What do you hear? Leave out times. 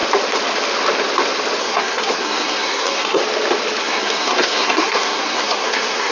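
Steady rush of the fishing boat's engine and the sea water along the hull, with frequent irregular knocks and slaps as tuna swung in on fishing poles land on the deck.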